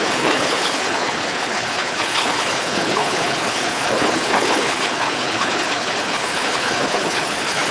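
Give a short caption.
Panel-saw outfeed line running: roller conveyors and a sheet stacker make a steady, loud industrial din with frequent knocks and rattles as the wooden panels are moved along.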